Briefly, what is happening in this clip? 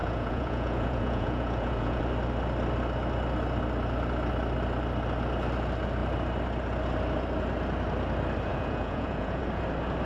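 Volvo FH12 440's 12-litre straight-six diesel idling steadily.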